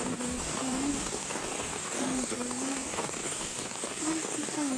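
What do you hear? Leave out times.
Torrential monsoon rain pouring onto trees, leaves, grass and a dirt path: a dense, steady hiss and patter of countless drops.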